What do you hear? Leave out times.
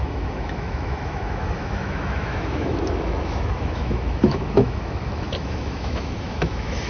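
A steady low outdoor rumble.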